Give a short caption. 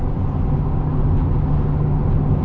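Interior of an articulated city transit vehicle under way: a steady low running rumble with a faint whine that glides up and down in pitch.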